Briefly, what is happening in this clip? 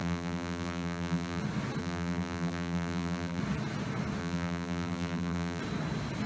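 Many roll-fed plastic-film printing machines running together: a steady mechanical din with a low hum and a faint high whine.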